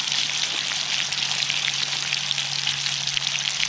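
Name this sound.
frying steak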